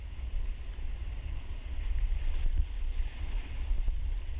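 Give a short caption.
Steady rush of class 2 whitewater rapids heard from a kayak in the current, under heavy wind rumble on the microphone, with a few sharp splashes from the paddle.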